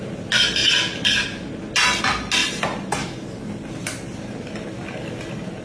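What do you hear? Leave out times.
Carbonara being plated from a pan: a metal utensil clinking and scraping against the pan and plate.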